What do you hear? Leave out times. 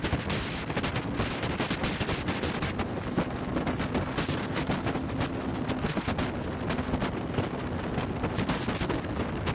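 Harley-Davidson V-twin motorcycles running at cruising speed alongside, with loud wind buffeting on the microphone that makes a rapid rattling pulse.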